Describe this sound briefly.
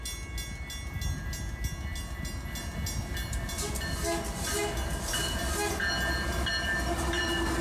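Diesel-hauled double-stack container freight train approaching and passing close by, its rumble growing steadily louder.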